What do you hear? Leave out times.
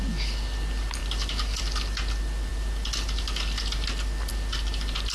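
Typing on a compact external computer keyboard.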